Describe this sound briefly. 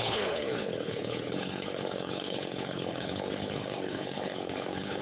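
52cc Stihl two-stroke chainsaw with a 20-inch bar, idling.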